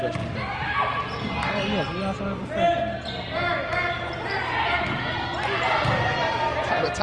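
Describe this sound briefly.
Basketball game sounds on a hardwood gym floor: a ball bouncing repeatedly as it is dribbled, a few brief high squeaks, and players and spectators talking and calling out, all over a steady low hum in a large echoing gym.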